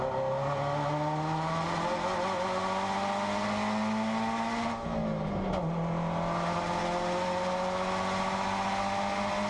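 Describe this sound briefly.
Turbocharged Subaru STi flat-four race engine heard from inside its stripped, caged cabin, pulling hard at speed on track.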